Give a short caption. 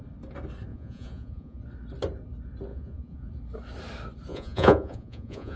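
Scattered light clicks and knocks of a bolt and the fuel tank strap being handled and fitted by hand.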